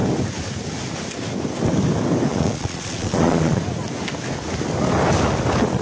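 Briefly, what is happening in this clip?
Cyclone-force wind with driven rain, a loud rushing that swells in gusts a few times and buffets the microphone.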